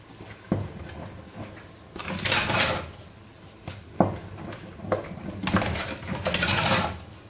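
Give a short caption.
Wooden spoon stirring and scraping a thick sugar-and-starch paste in a stainless steel pot.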